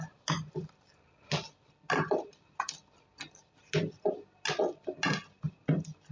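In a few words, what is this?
glass bowl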